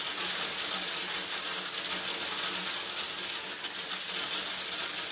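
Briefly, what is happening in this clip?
Acorns pouring out of a hollow metal antenna tube in a long, dense rattling stream of small hard hits.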